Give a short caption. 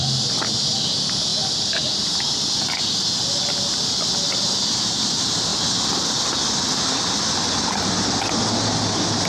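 A steady, high-pitched outdoor insect chorus that pulses rhythmically in places, over irregular sharp clicks and crunches of dogs chewing raw beef oxtail bones.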